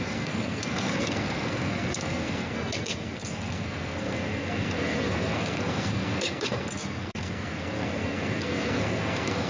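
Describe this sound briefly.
Metal tongs and steel skewers clink sharply against an aluminium pot now and then as grilled chicken pieces are pulled off the skewers. Under it runs a steady low rumble of road traffic.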